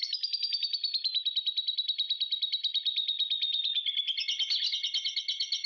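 Lovebird giving its 'ngekek': one long, unbroken chattering trill of rapid high notes, about ten a second, that sinks slightly in pitch and turns fuller and harsher in its second half.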